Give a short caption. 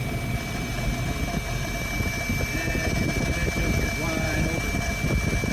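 Jeep CJ5 engine on a freshly fitted single-barrel carburetor restarted warm.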